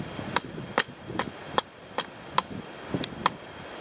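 A blade chopping repeatedly into the husk of a young green coconut to open it: about ten sharp strikes, two to three a second.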